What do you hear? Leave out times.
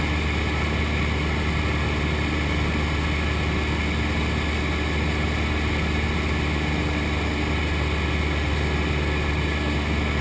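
Cessna 172's piston engine and propeller droning steadily.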